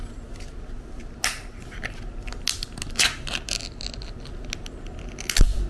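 Full-open ring-pull lid of a metal food can being levered up and peeled back: a few sharp metallic clicks and small ticks as it gives way, then a loudest snap with a short dull thump about five and a half seconds in.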